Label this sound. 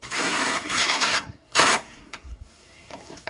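cordless drill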